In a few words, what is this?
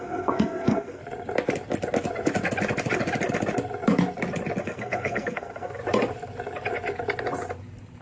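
faucet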